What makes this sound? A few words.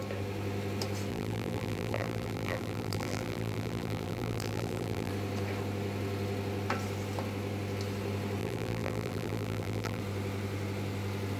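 spatula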